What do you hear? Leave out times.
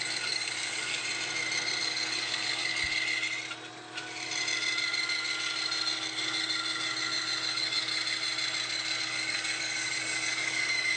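Bandsaw resawing the front off a wooden drawer.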